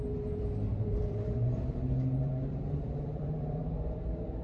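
New Flyer XT60 electric trolleybus running, its traction motor whining in several tones over rumble and road noise. The tones rise slowly in pitch as the bus picks up speed.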